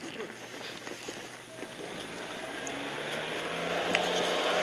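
Outdoor street ambience with a few light clicks, then a steady engine noise growing steadily louder from about two seconds in as something approaches.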